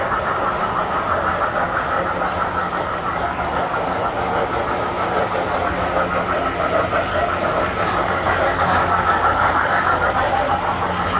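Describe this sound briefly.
Tinplate model trains running on the layout's track, a steady whir of electric motors and rolling wheels.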